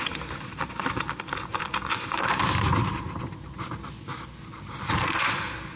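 Papers rustling and small handling clicks and knocks close to a lectern microphone, with two louder rustles about two and a half and five and a half seconds in.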